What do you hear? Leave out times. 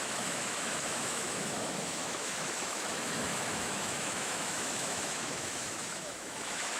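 Sea surf breaking and washing over a rocky shore.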